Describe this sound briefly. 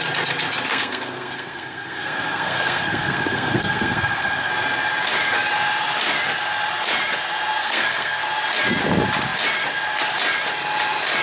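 The paper-feed drive of an Epson Stylus Photo 1390 printer converted into an invoice perforating machine, running under a speed controller with a steady motor whine.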